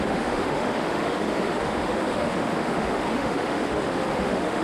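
Shallow river running steadily over a stony bed, a constant rushing of water with no breaks.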